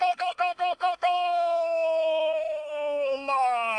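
A man's voice shouting a goal call: rapid repeated 'go' syllables for about a second, then two long held cries, each falling in pitch.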